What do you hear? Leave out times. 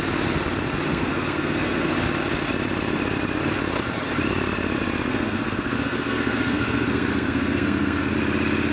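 Triumph Scrambler 1200 XC's 1200 cc parallel-twin engine running on the move, its revs climbing and dropping several times as the bike accelerates, shifts and eases off, over a steady haze of wind and road noise.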